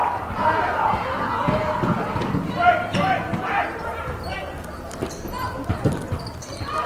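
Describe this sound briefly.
A basketball bouncing on a gym floor in a run of dribbles, over a background of voices in a large hall.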